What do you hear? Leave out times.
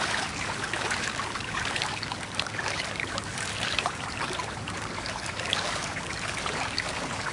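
Small waves lapping and trickling at the edge of a muddy tidal river shore, a steady patter of little splashes.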